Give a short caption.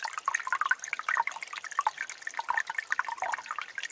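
Water trickling and gurgling among rocks: a steady, unbroken run of small drips and splashes.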